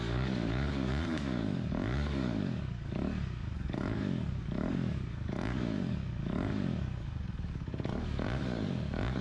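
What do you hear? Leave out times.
A 2019 Husqvarna Svartpilen 401's single-cylinder engine revved over and over through an aftermarket mid pipe and slip-on silencer with no baffle fitted.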